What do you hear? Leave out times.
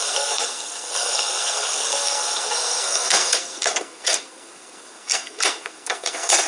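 Sanyo M-W15K boombox giving a steady hiss through its speakers, broken by a few single switch clicks.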